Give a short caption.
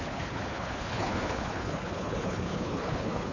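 Choppy sea water splashing and wind blowing over the microphone, a steady rushing noise with a few brief louder surges.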